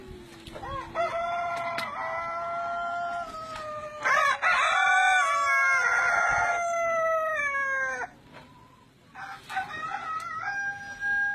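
Long-tailed roosters crowing: three long drawn-out crows one after another, the middle one the loudest.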